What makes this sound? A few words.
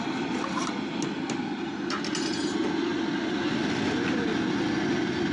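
street ambience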